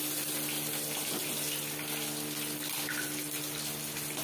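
Pieces of fish shallow-frying in hot oil, a steady sizzle, over a steady low hum, with a short click about three seconds in.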